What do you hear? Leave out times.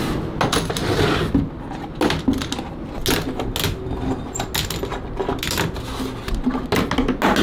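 Wooden violin spool clamps clattering as they are unscrewed from the edge of the violin body and dropped into a plastic basket full of other clamps.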